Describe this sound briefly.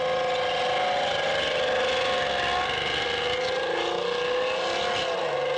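Tank engine running hard as the tank drives across rough dirt, its tracks rolling and clattering, the engine note wavering up and down.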